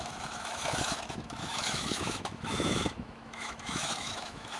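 WLToys 18401 1:18 RC car's brushed electric motor and plastic gears whirring as it drives over rough, snowy ground, rising and falling with the throttle, with a brief drop a little after three seconds in.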